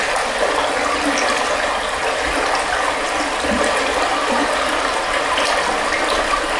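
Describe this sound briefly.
Shallow river running over a rocky bed: a steady rushing and burbling of water. Underneath is a low rumble, and a few brief pops occur.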